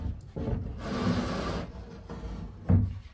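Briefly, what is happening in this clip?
A corrugated roofing sheet being pushed up and slid across a wooden pole roof frame: long scraping rubs as it slides over the rafters, broken by hard knocks.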